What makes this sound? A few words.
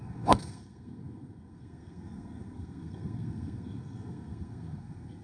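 golf club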